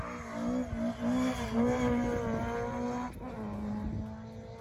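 A classic saloon car's engine revving hard as it is driven round the track, its pitch rising and falling. A little over three seconds in the sound changes suddenly to a steadier, lower engine note.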